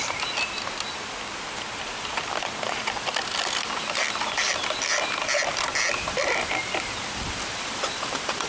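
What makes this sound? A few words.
rustling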